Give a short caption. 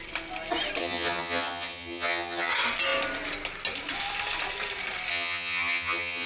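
Boiled eggs sizzling in hot oil in a kadhai while a metal spatula scrapes and knocks against the pan, turning the eggs and lifting them out.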